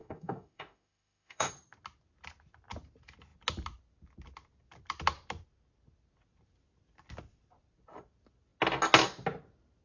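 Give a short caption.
Scattered small clicks and taps of needle-nose pliers and fingers working a plastic choke linkage free on a STIHL MS210 chainsaw's carburetor.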